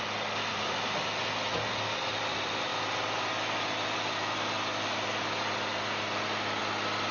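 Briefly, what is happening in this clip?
Tractor diesel engine running steadily under load while driving a Simon triple Cultirateau bed former. The implement's rotary tines churn the soil and shape it into three raised beds, adding a steady mechanical rumble and rush over the engine.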